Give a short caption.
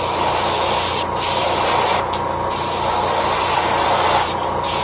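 Airbrush spraying gloss black paint at about 20 psi onto a lure blank: a steady hiss of air and paint, cut by about five short breaks as the spraying stops and starts.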